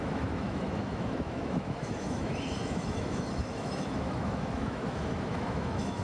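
Light rail train moving slowly over curved street track with a steady rumble. Its steel wheels squeal high on the curve twice, first about two seconds in for a couple of seconds, then again near the end.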